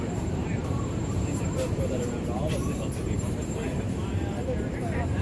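Steady low rumble on the open deck of a moving cruise boat, wind and engine drone together, with faint passenger chatter over it.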